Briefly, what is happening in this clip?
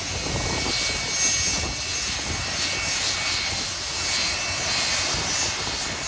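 Jet airliner engines running at the airport, with a steady high whine over a dense hiss of rain and wind.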